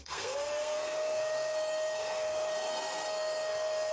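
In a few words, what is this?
vacuum cleaner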